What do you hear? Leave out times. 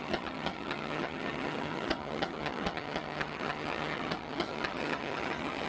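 Steam train on a heritage line: the locomotive chuffs in an even rhythm.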